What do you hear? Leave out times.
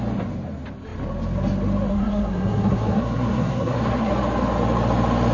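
Diesel engine of a JCB 3DX backhoe loader running steadily as the machine drives over mud.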